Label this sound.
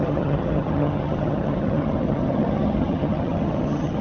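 traffic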